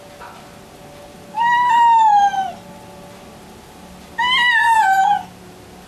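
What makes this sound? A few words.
cat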